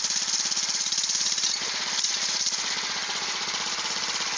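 Homemade go-kart's gasoline engine running steadily with a rapid, even firing rhythm as the kart creeps forward.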